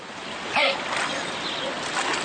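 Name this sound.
capybara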